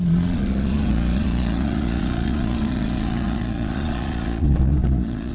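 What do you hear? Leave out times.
1988 Ford F-250 pickup's engine heard from inside the cab, revving as the truck accelerates through snow.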